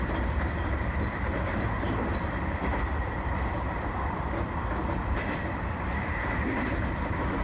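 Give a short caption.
Izuhakone Railway 3000 series electric train running along the line, heard from inside the front car: a steady rumble of wheels on rail with a faint steady high whine, and irregular clicks as the wheels pass over rail joints.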